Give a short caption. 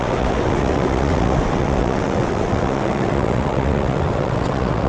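A fast mountain river rushing over boulders in a rocky gorge, a steady, loud rush of water.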